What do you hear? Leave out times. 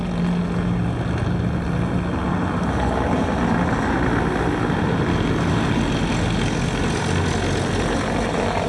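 Scania semi-truck's diesel engine running as it passes close by, with traffic noise.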